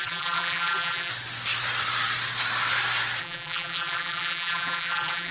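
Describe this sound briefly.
Vintage Tyco HO-scale slot cars running flat out around a plastic track, their small electric motors whining and their pickups buzzing along the rails.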